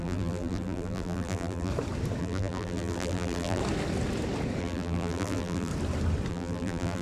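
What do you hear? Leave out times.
Steady wind rumbling on the microphone over the wash of open sea water, with faint crackle from small waves.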